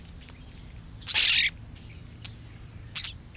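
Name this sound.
birds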